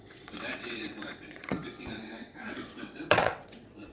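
Kitchenware knocking on a counter: a light knock a little under two seconds in, then a louder, brief clatter about a second and a half later, under faint background speech.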